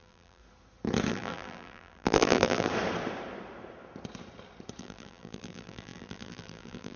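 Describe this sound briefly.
Tri Fawkes 66-shot combination roman candle firework cake firing.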